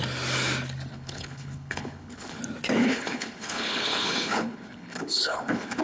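Wiring harness and plastic connectors being handled: rustling of braided cable sleeving in two stretches and a short sharp click near the end, over a faint low steady hum.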